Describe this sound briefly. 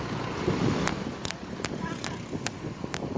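Motorbike engine running under way.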